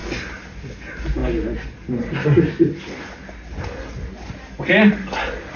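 Mostly quiet speech in a small room, with a low rumble under it; a man says "okay" near the end.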